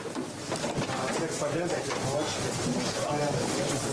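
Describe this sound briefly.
A group of hockey players clapping their hands.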